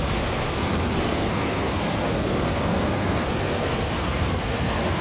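Steady, even rushing noise of an F-35B's jet engine and lift fan during a hovering vertical landing, unchanging in loudness.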